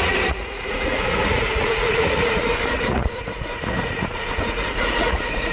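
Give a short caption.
Dual 48-volt, 1,000-watt electric hub motors of a go-kart whining as it pulls away from a stop under a draw of about 19 amps.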